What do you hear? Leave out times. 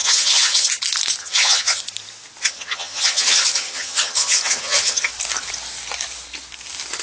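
A person biting into and chewing Cadbury Mini Eggs, the crisp sugar shells crunching.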